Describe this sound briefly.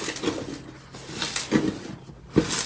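Hands kneading, squeezing and pulling apart a large blob of dried-out blue cotton slime, with irregular squishing, tearing and crackling.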